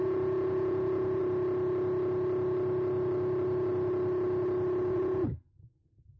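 Graco X-Force HD handheld airless paint sprayer running with the trigger held, spraying top coat: its pump motor gives a loud, steady, even-pitched hum. About five seconds in, it cuts off suddenly as the trigger is released.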